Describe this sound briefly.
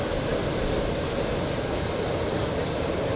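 Steady jet noise from a Boeing 777-9's two General Electric GE9X turbofans in flight: an even, low rumble with no breaks.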